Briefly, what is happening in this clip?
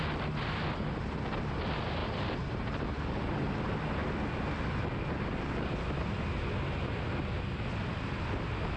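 Wind rushing over the microphone of a moving scooter, mixed with the steady hum of a Honda PCX's single-cylinder engine and road noise.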